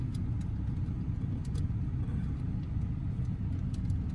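Low steady rumble of a car heard from inside the cabin, with a few faint clicks.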